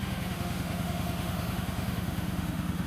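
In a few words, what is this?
motorcycle engine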